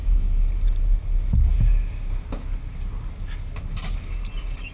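Steady low rumble of a fishing boat at sea. About one and a half seconds in comes a heavy thump with a smaller one just after, and a few light knocks follow.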